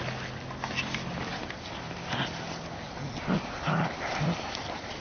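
41-day-old Doberman puppies play-fighting, giving a few short low growls about three and a half to four and a half seconds in, amid small scuffling clicks.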